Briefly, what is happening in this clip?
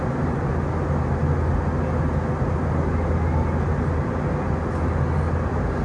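Steady low drone of an Airbus A321's twin jet engines and rushing air, heard inside the passenger cabin in flight.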